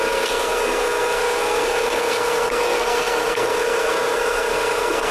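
A steady hum at one fixed pitch, with an even hiss, and a few faint clicks or knocks, one about half a second in and another about two and a half seconds in.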